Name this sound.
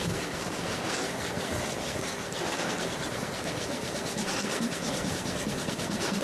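chalk rubbing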